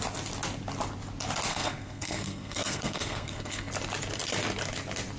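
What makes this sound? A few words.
plastic bag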